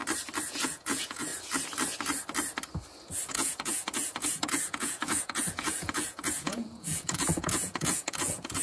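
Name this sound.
spray bottle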